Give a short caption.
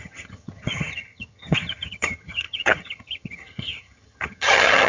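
A few short knocks and rustles.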